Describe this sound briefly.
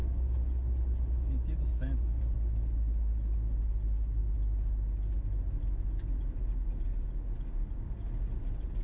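Steady low rumble of a Troller 4x4 under way at road speed, engine and tyre noise heard from inside the cabin.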